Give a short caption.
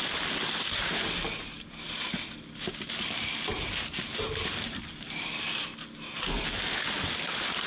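Rummaging through a dumpster: plastic bags and packaging rustling and crinkling, with irregular knocks and clatter of things being moved about.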